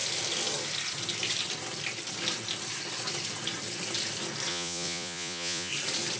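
Kitchen sink faucet running in spray mode onto mushrooms in a stainless-steel mesh strainer as they are rinsed by hand. The water cuts off suddenly near the end.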